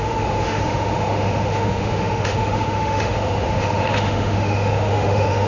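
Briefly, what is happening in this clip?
Car engine idling steadily, with a few sharp clicks over it.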